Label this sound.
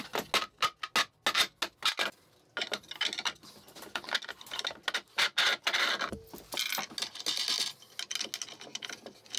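drill press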